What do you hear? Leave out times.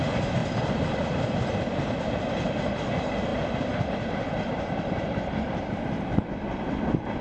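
Broad-gauge freight train of open wagons rolling past at speed.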